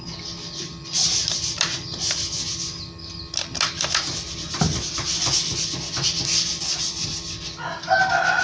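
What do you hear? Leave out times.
Scraping and rubbing of a screwdriver and small parts against an electric hand planer's housing as it is handled and worked on, with a few sharp clicks.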